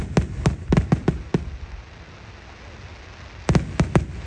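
Aerial fireworks shells bursting in a rapid volley of sharp bangs, seven or eight in the first second and a half. After a short lull, another quick run of bangs comes near the end.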